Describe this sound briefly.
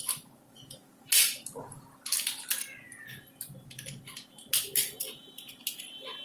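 Small plastic parts of a 20 A SPN wall switch clicking and snapping as they are handled and pressed back together by hand, with light scraping between the clicks.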